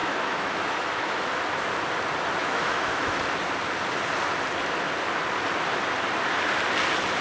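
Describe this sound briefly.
Sea surf breaking on a rocky shore.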